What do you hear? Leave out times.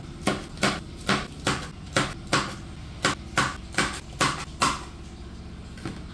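Kitchen knife chopping winged beans on a wooden cutting board.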